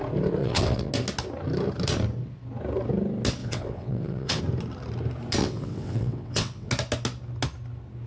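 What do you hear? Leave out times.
Plastic Beyblade Burst Rise spinning tops, Dusk Balkesh and Right Artemis, clacking against each other and the plastic stadium wall as they battle.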